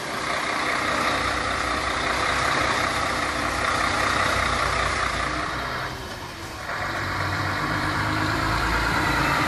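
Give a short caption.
Diesel engine of a Mercedes-Benz grab lorry running as the lorry creeps slowly along.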